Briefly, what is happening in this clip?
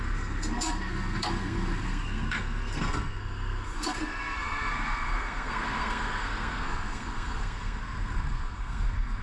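Škoda 39T low-floor tram heard from its cab: a steady low electrical hum with running noise, broken by several sharp clicks and knocks.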